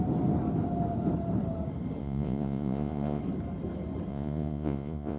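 Keisei commuter train heard from inside the car as it slows along the platform into a station. The low rumble of wheels and running gear carries a whine that falls in pitch as the train brakes. The sound fades gradually, with a couple of clicks near the end.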